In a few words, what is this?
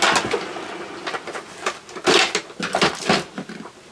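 vacuum cleaner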